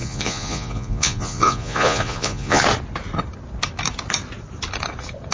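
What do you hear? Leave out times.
Irregular light metallic clicks and taps as a Hinson clutch cover is fitted onto the engine and its bolts are started with a hand tool.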